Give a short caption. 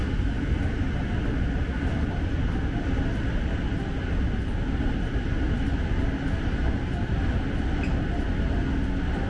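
SRT Red Line electric commuter train running between stations, heard from inside the carriage: a steady rumble of wheels on rail and running gear.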